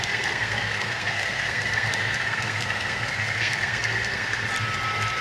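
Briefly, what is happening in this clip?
HO-scale Kato AC4400CW model's sound decoder playing a diesel locomotive engine running steadily through its small onboard speaker. The model hopper wheels click faintly over the rail joints as the train rolls by.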